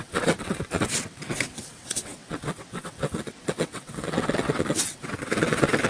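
Ballpoint pen scratching faintly on lined notebook paper: short separate strokes as circles are traced, then longer runs of quick back-and-forth scribbling from about three and a half seconds in as the circles are shaded.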